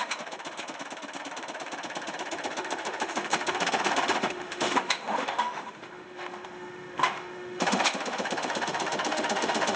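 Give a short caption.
Rockblaster hydraulic breaker hammer on a Case excavator pounding a concrete pool wall, long runs of rapid blows broken by a few short pauses. The excavator's engine runs steadily underneath.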